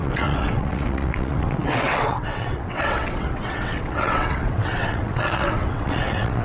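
A mountain biker breathing hard while pedalling, quick rhythmic breaths about one to two a second, over a steady low rumble of tyres rolling on a dirt trail.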